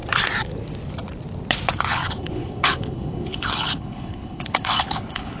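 Spoon scraping and clinking against the inside of a metal billy can while thick chili con carne and rice are stirred, in short irregular strokes with a few sharp clicks.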